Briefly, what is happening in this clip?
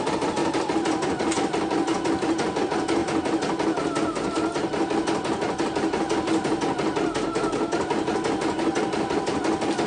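CNY E900 computerized embroidery machine stitching steadily, its needle going in a rapid, even rhythm.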